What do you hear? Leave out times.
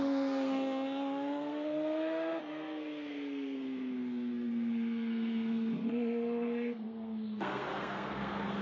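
Heavy diesel truck engines working on a steep, winding road.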